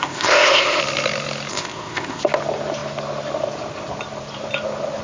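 Fishing reel and rod handling: a few light clicks and a short rush of noise, a sharp click about two and a half seconds in, then the steady, faintly ticking whir of a spinning reel being cranked to retrieve the lure.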